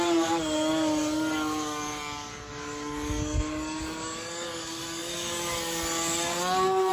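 Brushless electric motor and propeller of a Flex Innovations Yak 55 RC aerobatic plane running on a 6S battery: a steady whine whose pitch wavers with throttle and climbs and gets louder near the end. A brief low thump sounds about halfway through.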